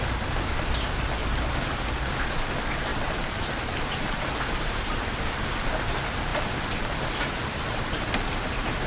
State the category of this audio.
Soundscapes > Nature